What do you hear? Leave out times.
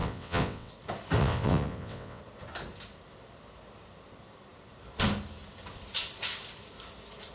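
Kitchen handling sounds.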